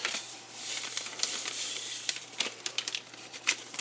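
Small plastic sugar packet crinkling and crackling as it is handled and emptied over a bowl of shredded cabbage, with a cluster of sharper crackles near the end.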